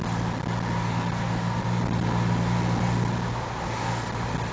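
Volkswagen GTI heard from inside its cabin while cruising at a steady speed: a steady low engine drone over road noise, with no revving.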